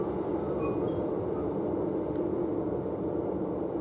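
Running noise heard inside a Renfe series 450 double-deck electric commuter train at speed: a steady rumble of wheels on the track and the car body, even throughout.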